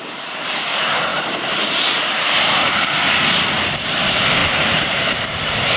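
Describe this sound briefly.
Boeing 737-800's CFM56-7 jet engines running as the airliner taxis, a steady loud jet noise over a low rumble.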